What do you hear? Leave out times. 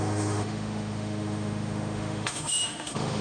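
A steady low machine hum, like a motor running.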